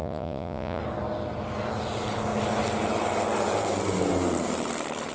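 Two Pitts Special aerobatic biplanes making a low flyby in tandem: their piston engines and propellers swell to a peak about halfway through, the pitch dropping as they pass.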